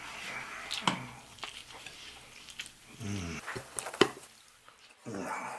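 A man eating pizza greedily, with wet chewing and biting sounds and several low grunts between bites; the longest is a falling groan about two and a half seconds in. A sharp click from the mouth comes about three and a half seconds in.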